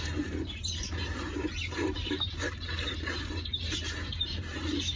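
A hand scraping and sweeping dry seed husks and feathers out of the floor of a wooden nest box: a run of quick, dry scratching and rustling.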